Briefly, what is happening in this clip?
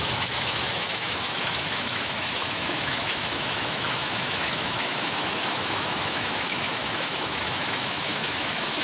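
Heavy rain pouring down steadily onto clay-tiled roofs and a waterlogged yard, a dense, even hiss.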